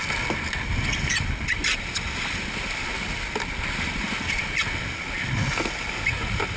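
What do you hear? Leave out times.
Water rushing and splashing along the hull of a wooden sailing log canoe driving hard under sail, over a steady low rumble, with a few brief sharp clicks.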